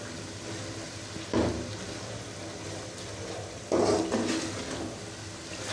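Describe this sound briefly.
A metal spoon stirring and scraping a thick onion-tomato masala around a metal pot, with a few light knocks against the pot.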